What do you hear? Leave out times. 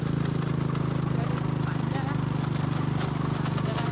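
Motorcycle engine running steadily while riding, with wind and road noise.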